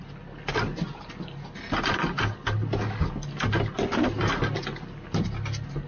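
Boat outboard motor running steadily with a low hum, under irregular knocks and clatter.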